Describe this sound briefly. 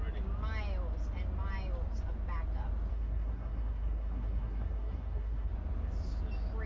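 Cabin noise of a gas Class A motorhome cruising at highway speed: a loud, steady low rumble of engine and road.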